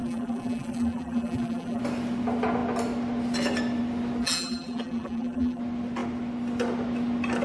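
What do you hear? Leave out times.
Scattered metal clinks and knocks, with a couple of short scrapes, from a ratchet wrench and the abrasive chop saw's steel vise fence being loosened and shifted by hand, over a steady low hum.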